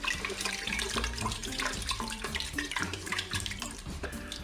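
Wooden spoon stirring a mix of liquid and sausage pieces in a Cookeo's non-stick pot: the liquid sloshes, and the spoon knocks and scrapes lightly against the pot in many small taps.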